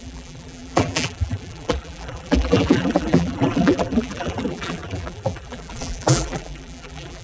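Irregular knocks and clatter of objects being handled inside an old wooden trunk, with a sharp knock about half a second in and a heavier thump near the end.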